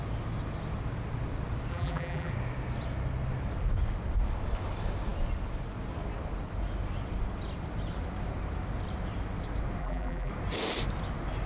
Waldstadt II, Potsdam, Deutschland - Parkplatz
im Hauseingang Saarmunder Str. 60c
Potsdam, Germany, 14 January 2013, 08:15